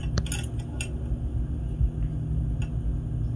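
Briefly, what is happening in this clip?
Small metallic clicks and rattles from a Hatsan 150 Torpedo .177 spring air rifle being handled and readied to shoot.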